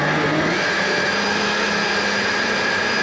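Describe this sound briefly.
Electric blender running, blending watermelon chunks with sparkling lemon soda.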